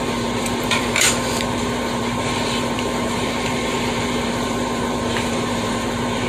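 Steady mechanical hum with a constant low tone. About half a second in, two short sharp crackles, the second louder.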